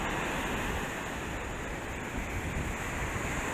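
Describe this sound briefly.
Steady Gulf surf washing on the beach, mixed with wind on the microphone.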